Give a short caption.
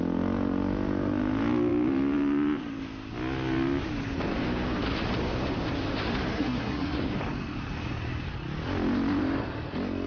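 Dirt bike engine running hard.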